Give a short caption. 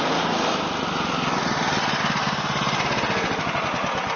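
Woodland Mills HM126 portable bandsaw mill running, its gas engine holding a steady note under load as the band blade is pushed through a yellow pine timber.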